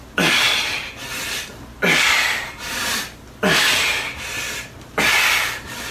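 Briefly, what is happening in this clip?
A man breathing hard while lifting heavy dumbbells.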